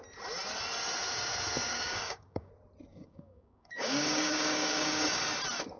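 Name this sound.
cordless drill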